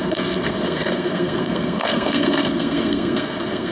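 Cardboard teabag box being torn open along its perforated tear strip: a light click, then about two seconds in a sharp snap as the strip gives, followed by a short rough tearing.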